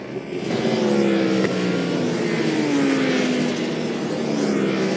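Several endurance racing motorcycles passing at speed, a dense blend of engines with their notes falling in pitch as each goes by.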